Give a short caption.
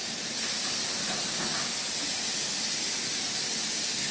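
Steady hiss of background noise.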